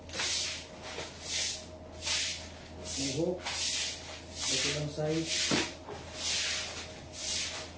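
Clear plastic packaging crinkling and rustling as packets are handled, in short repeated bursts about every half second.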